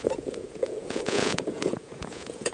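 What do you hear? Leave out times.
Irregular clicks, knocks and crackles of scrap being rummaged through by hand in a skip, with pieces of cardboard, plastic and metal shifted and clattering against each other.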